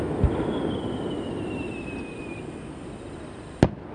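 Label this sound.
fireworks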